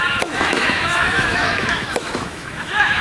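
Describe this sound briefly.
Soft tennis rally: a hollow rubber ball struck by rackets and bouncing on the court, heard as a long series of sharp, separate pops.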